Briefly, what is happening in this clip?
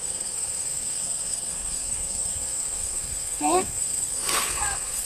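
Steady high-pitched chorus of field insects trilling without pause, a weaker pulsing trill beneath the main one.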